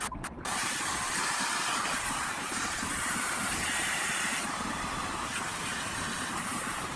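Water from a garden-hose spray gun pouring into the top opening of a plastic fresh water tank, filling it: a steady rush that starts about half a second in after a few clicks and cuts off shortly before the end.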